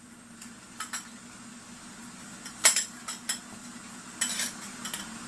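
Light clicks and clinks of small metal clock parts being handled: the dial plate and the brass glass bezel ring. There is one sharp click about halfway through and a few softer ones before and after it.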